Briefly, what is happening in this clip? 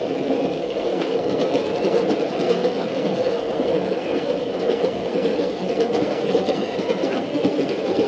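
Railway carriages running at speed: a steady rumble of the wheels on the track with faint clicks over the rail joints, as heard from inside the coach.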